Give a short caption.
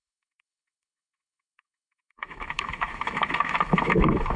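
Muffled underwater noise of a diver moving along a rock ledge, with scattered clicks and knocks, heard through an underwater camera's housing.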